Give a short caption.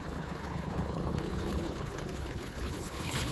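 Road traffic passing a street-side bus stop.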